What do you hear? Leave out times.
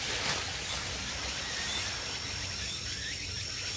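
Insects calling.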